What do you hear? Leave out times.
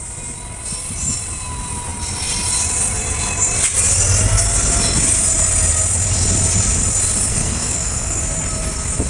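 A long freight train of covered goods wagons passing close at speed.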